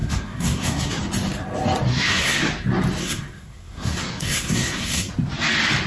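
A half-inch bristle brush stroking contact adhesive along the edges of snooker cushion rails: soft, faint scratchy rubbing, with two louder strokes about two seconds in and near the end.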